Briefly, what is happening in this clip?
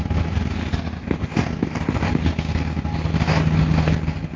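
Irregular crackling and clicking over a steady low hum.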